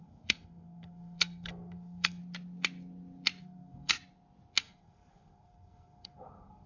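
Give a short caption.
Carbon-steel striker struck against flint held with char cloth.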